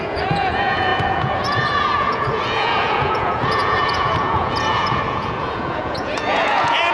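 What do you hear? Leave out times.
Basketball game court sound in a large arena: the ball bouncing on the hardwood floor, sneakers squeaking in short, repeated high chirps, and voices of players and fans.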